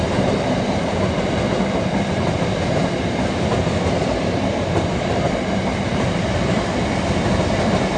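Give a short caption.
Freight train rolling steadily past at close range, its wheels and wagons making a continuous rumble with some clatter over the rail joints.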